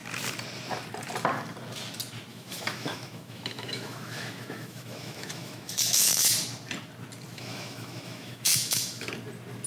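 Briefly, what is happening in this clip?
Ratchet cable cutter worked on a 2-aught battery cable, with handling of the cable and tools.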